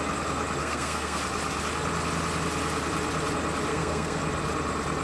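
Truck engine running steadily as the truck drives along the field edge.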